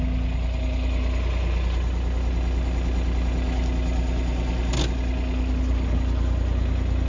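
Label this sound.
tractor engine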